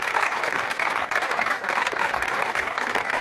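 Crowd applauding: many people clapping their hands in a dense, steady patter.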